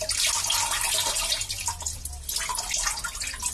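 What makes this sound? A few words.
water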